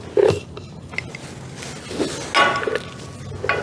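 Metal catwalk clanking as someone moves across it: three knocks. The loudest, about two and a half seconds in, rings briefly.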